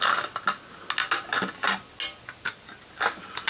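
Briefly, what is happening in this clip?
Aviation tin snips cutting around the thin metal wall of an empty spray-cream can.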